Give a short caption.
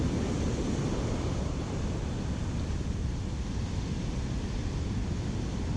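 Surf breaking and washing up a sandy beach, with wind rumbling on the microphone.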